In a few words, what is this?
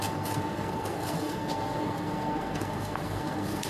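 machinery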